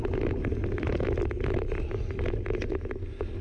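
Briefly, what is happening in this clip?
Mountain bike riding fast over dirt singletrack, heard from a bike-mounted camera: the knobby tyres roll and wind buffets the microphone, with frequent clicks and rattles as the bike hits bumps.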